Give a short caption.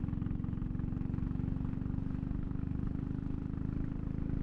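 Royal Enfield Classic 500's single-cylinder engine pulling steadily in fifth gear, through a free-flowing aftermarket AEW Gold Star exhaust.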